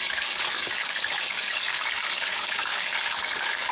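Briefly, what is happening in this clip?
Chicken wings deep-frying in a large pot of hot grease.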